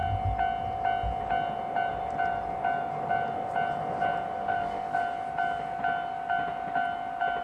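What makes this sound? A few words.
crossing bell, train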